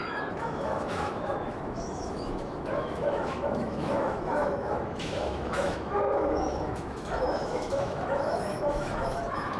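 Dogs in shelter kennel runs barking off and on, with a louder spell about six seconds in.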